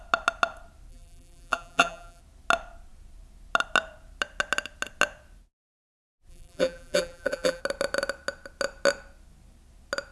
Sound effects > Human sounds and actions
death rattle - sound samples
attempted some "death rattle" sounds. there's some slight background noise, sorry!
horror, horror-fx, horror-effects, rattle, gurgle, death